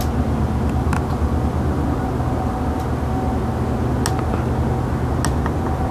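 Steady low background rumble with a faint steady hum, broken by a few faint sharp clicks: one near the start, one about half a second in, and two more in the second half.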